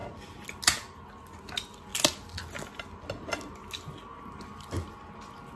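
Steamed lobster shells cracking and snapping as they are broken apart by hand, a series of sharp irregular cracks, the loudest about one and two seconds in.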